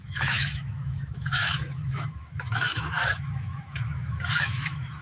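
Steel trowel scraping across wet cement on a mould, about six short strokes roughly a second apart.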